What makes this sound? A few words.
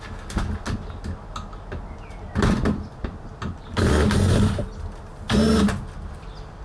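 cordless drill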